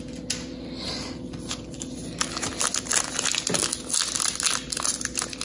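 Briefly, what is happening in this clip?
Foil wrapper of a Prizm football trading-card pack being torn open and crinkled by hand.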